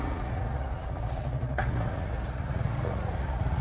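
Yamaha R15 V3's single-cylinder engine running steadily, with a single sharp click a little under two seconds in.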